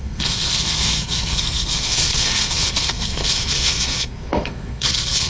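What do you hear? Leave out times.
Red ink being rubbed onto corrugated cardboard, a dry scrubbing sound in two stretches.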